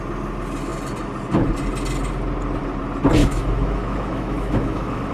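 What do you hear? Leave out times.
Ford 550 backhoe's diesel engine running steadily while its loader bucket tears into a corrugated-metal and wood roof.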